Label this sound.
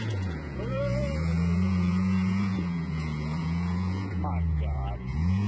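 truck engine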